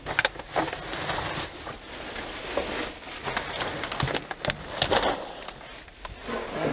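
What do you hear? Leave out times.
Black plastic garbage bags rustling and crinkling as they are handled and shifted, in irregular spells of crackly rustling.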